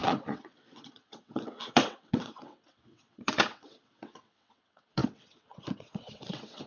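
Cardboard shipping box being opened and handled by hand: irregular knocks, scrapes and rustles as the flaps are pulled open and the box is moved about, with sharp knocks about 2, 3.3 and 5 seconds in.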